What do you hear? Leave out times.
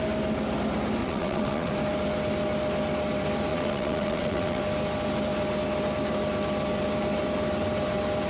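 DQ class diesel locomotive running under load with a loaded ore train.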